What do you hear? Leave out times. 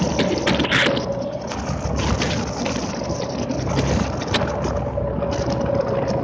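Onboard running noise of a small Electrathon electric race car at speed: steady tyre, road and wind noise with a faint wavering whine, broken by frequent short rattles and knocks from the chassis.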